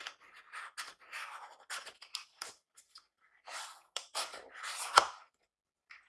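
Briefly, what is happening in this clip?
Cardboard shipping box being torn open by hand. Bursts of ripping and crackling cardboard are broken by short quiet gaps and several sharp snaps.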